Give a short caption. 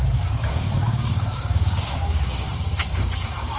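Insects droning steadily at a high pitch, over a low rumble, with a few faint ticks.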